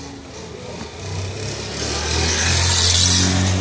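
A motor vehicle going past: engine hum and road noise build up from about a second in and are loudest near the end.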